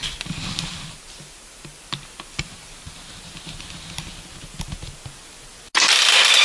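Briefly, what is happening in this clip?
Push broom sweeping a ceramic tile floor.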